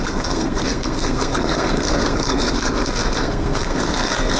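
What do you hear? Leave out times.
Thin clear plastic sticker bag being handled and crinkled by hand.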